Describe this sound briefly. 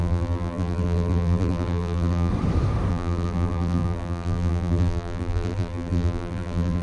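Wind buffeting the microphone of a bicycle-mounted camera while riding, a steady low rumble that flutters unevenly, mixed with the hiss of tyres on the road.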